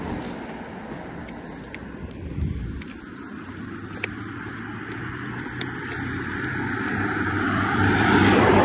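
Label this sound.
traffic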